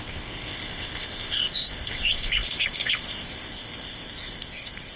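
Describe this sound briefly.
Birds chirping: a quick trill and many short, high whistled notes that sweep down in pitch, in small clusters, over a faint steady hiss.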